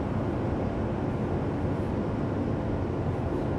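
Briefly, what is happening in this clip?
Steady low rumble with a faint constant hum, typical of a cruise ship's engines and machinery heard from the open deck.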